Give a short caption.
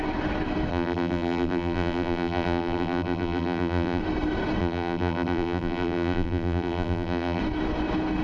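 Freight cars of a long mixed freight train (autoracks, boxcars and covered hoppers) rolling slowly past close by: a steady rumble with wheels clicking over rail joints.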